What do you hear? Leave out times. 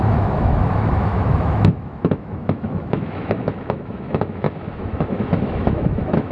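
Aerial fireworks shells bursting.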